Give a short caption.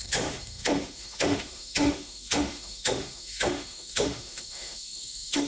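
A steady high drone of insects throughout.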